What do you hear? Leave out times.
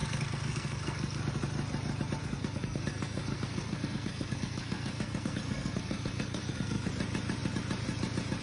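A 1970 Ski-Doo TNT snowmobile's Black Dot two-stroke engine running steadily while the sled stands still, with a fast, even exhaust pulse.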